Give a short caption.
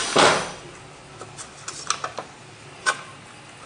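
Small home-built press brake bending a thin sheet-metal back plate, two working cycles.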